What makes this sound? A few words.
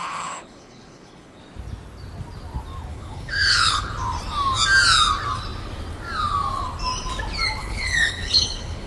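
goose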